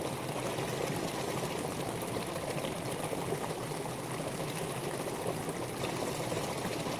Rieselfelder, Lietzengraben, Berlin Buch, Deutschland - small weir of ditch Graben 38
water flows in dirch Graben 38 over a small weir direction Lietzengraben.
(Tascam DR-100 MK3)